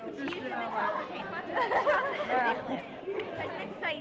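Chatter: several young people talking over one another in a large hall.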